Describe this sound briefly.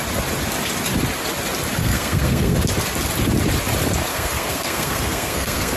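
Steady rain falling.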